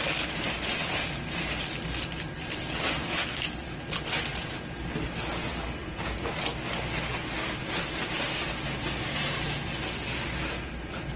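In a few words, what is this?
paper wrapping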